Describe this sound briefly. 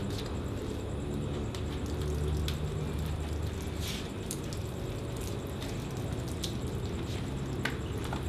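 Soapy wash mitt wiping over the wet, foamed paintwork of a BMW F30, a soft wet squishing and rubbing, with a low steady hum underneath and a few sharp little clicks.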